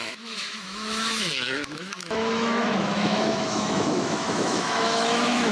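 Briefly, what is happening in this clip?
Volkswagen Polo R WRC rally cars on a gravel stage, their 1.6-litre turbocharged four-cylinder engines revving up and dropping in pitch through gear changes and lifts.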